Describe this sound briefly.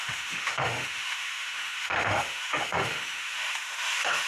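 Kimchi and rice sizzling in a nonstick frying pan, with a slotted spoon scraping and knocking against the pan as the fried rice is stirred.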